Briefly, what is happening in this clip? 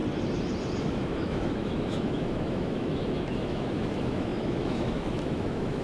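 Steady outdoor background noise, a low even rush, with a few faint high ticks scattered through it.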